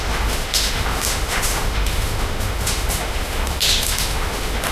ex Soviet military base, Vogelsang - rain drops inside garage
garages near magazin bulding, rain dripping from the ceiling
(SD702, MKH8020)